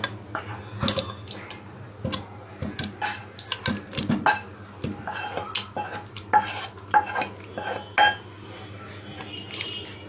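A spatula stirring in a cooking pot, with repeated sharp clinks and scrapes against the pot; the loudest knock comes about eight seconds in, and the stirring stops soon after.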